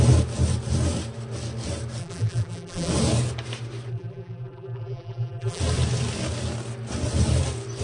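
Paint roller spreading primer over a bare wooden cabinet panel: several back-and-forth rolling strokes, with a lull about halfway through.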